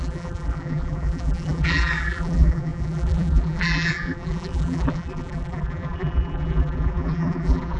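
Two short caws from a crow-type bird, about two seconds apart, over a steady low rumble of wind on the microphone.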